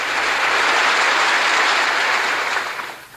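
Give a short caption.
Jet airliner engines.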